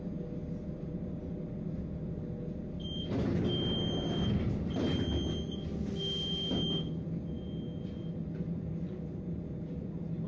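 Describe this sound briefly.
Stoag NF6D low-floor tram with a steady electrical hum carrying a few fixed tones.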